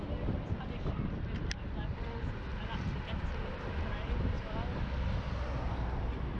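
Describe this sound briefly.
Wind noise on a bicycle-mounted camera's microphone while riding, with cars passing on the road alongside. There are a few brief sharp rattles or clicks.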